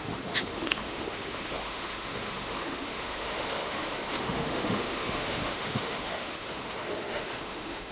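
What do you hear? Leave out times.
Seawater lapping and trickling among shoreline rocks, a steady wash.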